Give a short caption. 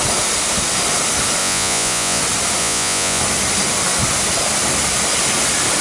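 WashTec EasyWash rollover car wash at work.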